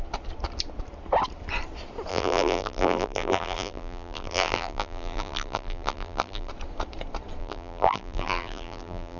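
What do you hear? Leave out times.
Eating sounds from bacon-wrapped enoki mushrooms in chili sauce.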